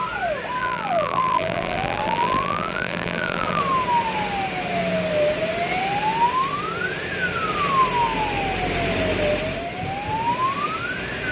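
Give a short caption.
Ambulance siren heard from inside the moving ambulance.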